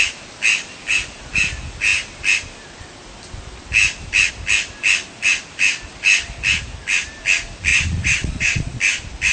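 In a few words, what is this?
bird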